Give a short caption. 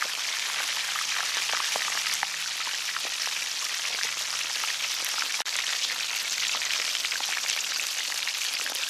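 Whole duck deep-frying in a wok of hot oil: a steady, dense crackle and sizzle of bubbling oil.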